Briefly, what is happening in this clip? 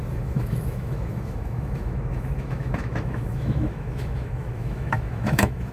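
Steady low hum of a Renfe Alvia train carriage, with plastic clicks and clacks as the seat-back tray table, footrest and bin lid are handled.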